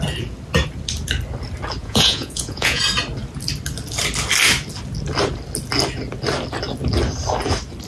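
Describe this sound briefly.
People eating: chewing and slurping spicy noodles, with crunchy bites of raw lettuce leaf, in many short wet clicks and crunches. A sharp click.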